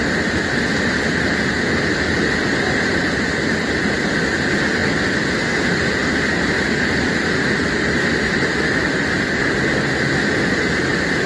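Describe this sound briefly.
Steady rushing ambience of an indoor spa pool hall, a constant hiss with a high-pitched edge to it that does not change.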